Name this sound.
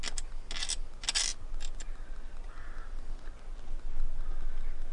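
screw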